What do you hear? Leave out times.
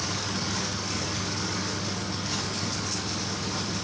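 Rice noodle (kuey teow) machine running steadily, its electric drive giving a constant low hum with a hiss over it.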